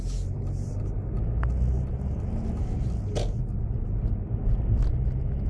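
Car engine and road noise heard from inside the cabin while driving: a steady low rumble, with a few brief clicks.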